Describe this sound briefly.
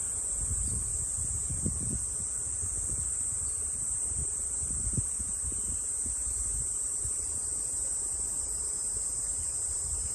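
A steady, high-pitched chorus of insects that runs unbroken, over a low rumble with a few short, soft knocks.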